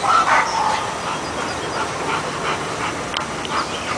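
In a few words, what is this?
dog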